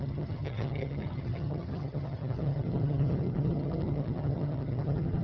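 Narrow-gauge steam-hauled train heard from inside a coach while it is moving: a steady low rumble of the coaches running along the track, getting louder partway through.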